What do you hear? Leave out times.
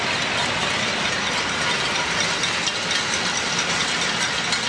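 Cacerolazo heard across a city from a high vantage point: many pots and pans banged at once, merging into a steady, dense clatter.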